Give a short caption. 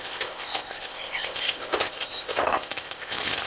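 Irregular light clicks, taps and rustling.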